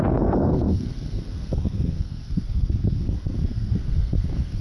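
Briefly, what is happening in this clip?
Wind buffeting the microphone in gusts, with tree leaves rustling.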